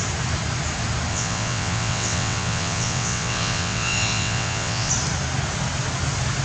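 Outdoor background: a steady low rumble with brief, high bird chirps now and then.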